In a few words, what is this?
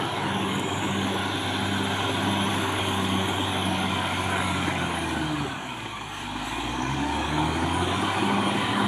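bulldozer engine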